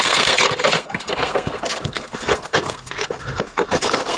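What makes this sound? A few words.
ladder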